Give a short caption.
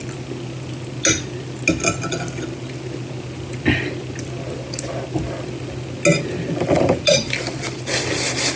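Metal fork clinking and scraping on a dinner plate now and then, about half a dozen sharp single clinks, with quiet chewing in between, over a low steady hum.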